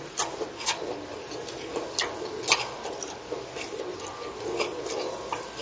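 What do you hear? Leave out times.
A person chewing food with the mouth closed, quietly.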